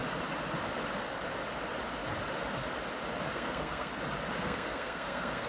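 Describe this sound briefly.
River water flowing steadily, an even rushing sound around fallen logs and over a shallow riffle.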